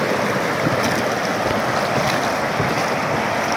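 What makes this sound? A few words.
river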